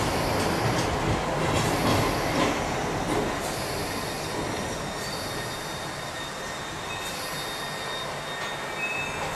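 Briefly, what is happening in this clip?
London Underground D78 stock train arriving out of the tunnel.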